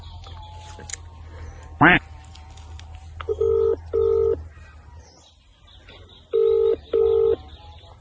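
Mobile phone ringback tone heard through the phone's speaker: a double beep, then the same double beep again about three seconds later, the call ringing and not yet answered. Before it, about two seconds in, a brief vocal sound from the man.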